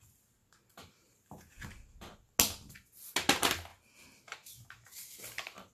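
Diamond-painting drill pen picking up small resin drills and pressing them onto the sticky canvas: a string of light clicks, taps and rustles. The loudest is a sharp click about two and a half seconds in, followed by a short cluster of rattly clicks.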